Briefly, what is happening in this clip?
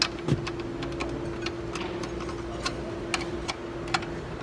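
Light, irregular taps on a tom drumhead near the rim while the drum is tuned by ear, the centre of the head muted by a pressed hand.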